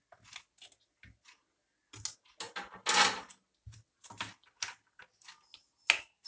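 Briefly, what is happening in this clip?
Scattered light clicks and taps of hands handling parts and multimeter probes on a circuit board.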